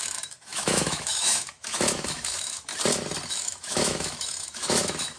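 Small two-stroke engine of a Bolens string trimmer being pull-started over and over, about one pull a second, each pull giving a short burst of engine sound.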